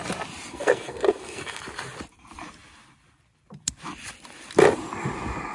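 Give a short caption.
Close-up handling noises of a hook being worked free of a landing net and a largemouth bass: rain jacket rustling, scraping, and several sharp clicks and snaps.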